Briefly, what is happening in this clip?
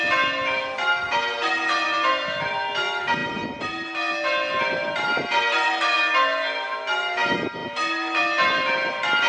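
Change ringing on a ring of six church bells, tenor 7-3-11 cwt in B-flat, with the bells struck one after another at a steady, even pace.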